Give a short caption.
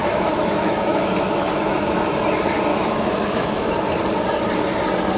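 A steady hiss and hum with no distinct events.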